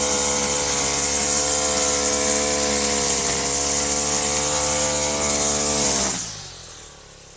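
Honda four-stroke brushcutter running at full throttle, its cutting head whirring through grass. About six seconds in, the engine winds down and the sound drops away to a faint remainder.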